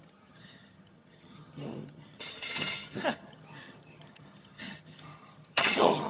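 A person's breathy vocal sounds: about three drawn-out groans that fall steeply in pitch, each with a hissing breath, the loudest near the end.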